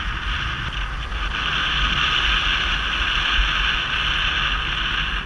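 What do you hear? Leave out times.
Wind noise from the airflow past the camera microphone in paraglider flight: a low buffeting rumble under a steady hiss.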